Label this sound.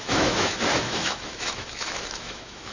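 card pack wrapper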